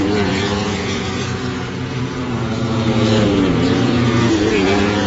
Moto three ... Free practice one ... International Pit Straight ... open lavalier mics on T bar ...